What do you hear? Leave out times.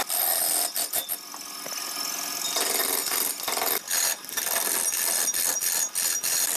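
A hand-held lathe gouge cutting into a large spinning log on a wood lathe: a continuous harsh scraping, rasping noise full of rapid irregular clicks as shavings tear off, dipping briefly a few times.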